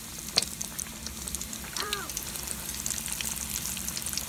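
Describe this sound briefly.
Breaded iguana legs and tail pieces deep-frying in hot oil in a wok, a steady crackling sizzle.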